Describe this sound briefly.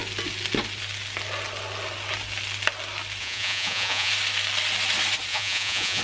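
Onions, green beans and mushrooms sizzling in a non-stick frying pan while a spatula stirs them, tapping and scraping the pan a few times.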